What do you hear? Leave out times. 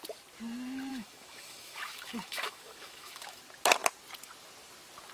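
Stream water sloshing and splashing as hands rinse freshwater mussels.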